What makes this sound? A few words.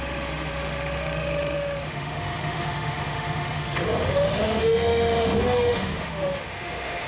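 backhoe loader engine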